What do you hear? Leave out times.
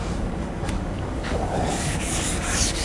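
Blackboard being wiped with an eraser: faint, steady rubbing in many short strokes.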